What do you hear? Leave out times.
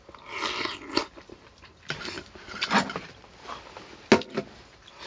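A person eating hot soup and rice: chewing and mouth sounds in short spells.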